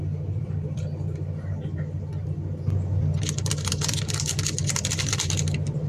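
Crinkling and rapid tapping of a plastic Ladaku ground-pepper sachet as the powder is shaken out into the bowl, lasting about two seconds past the middle. A steady low hum runs underneath throughout.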